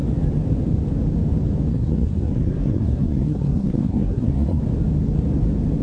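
Cabin noise of an Airbus A320 climbing after takeoff: the jet engines and rushing air heard through the fuselage as a steady, loud low rumble.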